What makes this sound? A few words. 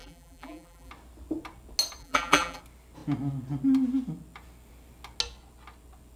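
spoon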